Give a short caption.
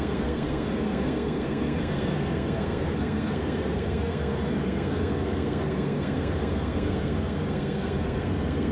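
EA-18G Growler's jet engines running on a carrier deck, heard from inside the cockpit: a steady, loud rumble with a faint high whine on top.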